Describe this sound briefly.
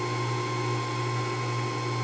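Proxxon PD 150/E mini lathe's motor running steadily, a hum with a high, even whine.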